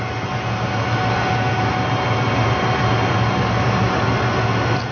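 Steady whir of server-rack and UPS cooling fans with a low electrical hum. About five seconds in, a couple of sharp clicks as the UPS battery's blue power connector is pushed home and clicks into place.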